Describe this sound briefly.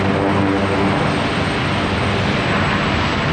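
Engines and tyres of a police motorcade, cars and a motorcycle, driving past on a city street: a steady traffic sound with no sirens.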